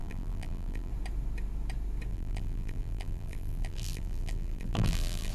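A car idling, heard from inside its cabin: a steady low rumble with a light regular ticking about four times a second. A brief knock comes about five seconds in.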